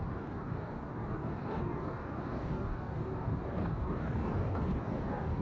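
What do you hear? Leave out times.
Motorcycle engine running steadily while riding along a road, with wind and road noise over the microphone.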